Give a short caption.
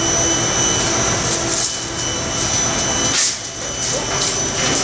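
Star SV-32J CNC Swiss-type screw machine running under coolant.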